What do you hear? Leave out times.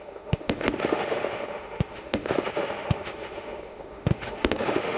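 A 36-shot, 20 mm firework cake (Luna Park SU-5) firing shot after shot.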